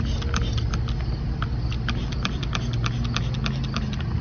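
Trigger sprayer of a Rust-Oleum Rust Dissolver gel bottle pumped over and over, squirting gel onto a rusty steel tube: a quick run of short sharp clicks, about four a second, over a steady low hum.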